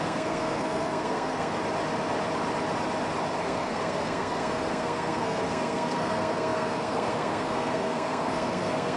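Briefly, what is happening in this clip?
AWF21B mini hammer mill running at full speed: a loud, steady whirring noise with a few steady hum tones.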